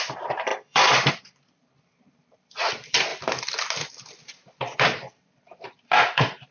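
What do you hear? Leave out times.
Irregular clicks, taps and knocks of trading cards and a metal card tin being handled and set down on a glass counter.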